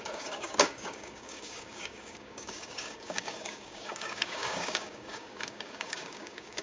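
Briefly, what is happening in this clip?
Packing tape on a cardboard shipping box being slit with a pocket knife and the box being opened.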